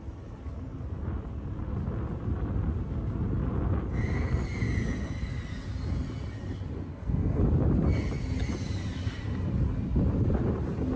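Wind rumbling on the microphone of a bicycle being ridden, with two high wavering squeals, one about four and a half seconds in lasting under three seconds and a shorter one about eight and a half seconds in, from the bicycle's brakes.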